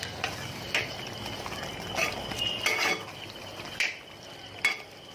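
A spoon stirring thick lemon pickle as it boils in a steel pot, clicking and scraping against the pot about once a second over a steady bubbling simmer, with a longer scrape near the end.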